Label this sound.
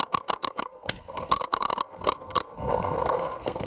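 paintball marker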